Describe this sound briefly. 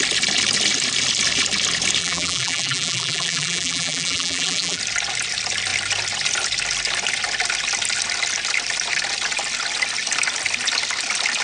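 Garden pond water features running: water trickling and pouring into the pond.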